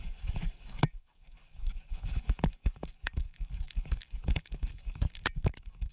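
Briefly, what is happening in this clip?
A dog's paws thumping and scuffing over snow at a run, heard from a camera riding on the dog, so every stride comes through as close, irregular knocks and clicks.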